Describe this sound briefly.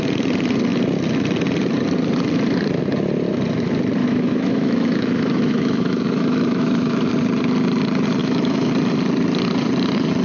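Small single-cylinder minibike engine, a Predator 212cc four-stroke, running steadily at cruising speed, with the engines of other minibikes riding in the group around it.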